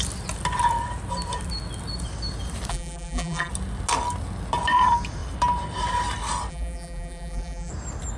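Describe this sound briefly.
Utensils clinking and scraping against cookware as food is stirred and handled, an irregular series of sharp clinks with a short ring.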